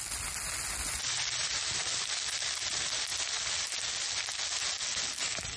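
Burgers and onions sizzling in a frying pan on a portable gas camping stove: a steady hiss with small scattered pops.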